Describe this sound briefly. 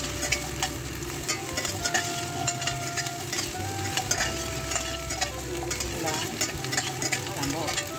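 Carrot chunks sizzling in hot oil in a stainless steel pan, with many scattered pops and the scrape of a metal spatula stirring them. They are being sautéed first to soften them.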